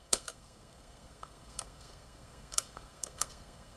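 A handful of sharp, isolated clicks from a laptop's controls, about six, irregularly spaced, some in quick pairs, over a faint hiss.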